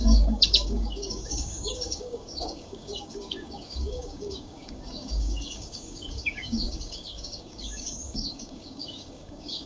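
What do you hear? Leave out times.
Small birds chirping and twittering in many short, high notes throughout, with a few low thumps.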